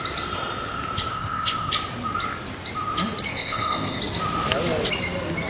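Birds chirping and calling: short sharp chirps over a steady high note that breaks into short pieces after about two seconds.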